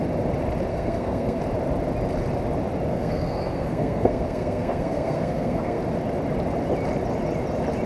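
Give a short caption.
Steady rushing noise of wind and the flowing river.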